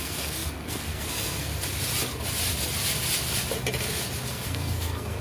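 A man slurping a mouthful of Thai boat noodles off chopsticks: a long, uneven sucking noise that swells and eases in pulses.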